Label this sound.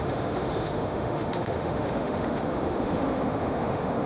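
footsteps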